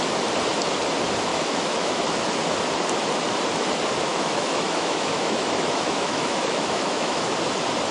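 Mountain river flowing over a stony bed: a steady, even rush of water.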